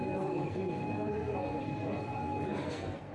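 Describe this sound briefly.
People talking in the background.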